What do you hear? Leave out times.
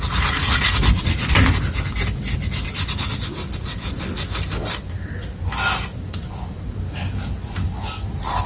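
Toothbrush bristles scrubbing the solder side of a circuit board in rapid back-and-forth strokes, cleaning freshly soldered joints with isopropyl alcohol.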